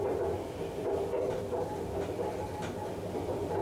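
Passenger lift travelling downward: a low steady hum from the lift's drive and cab, with a few faint clicks and rattles.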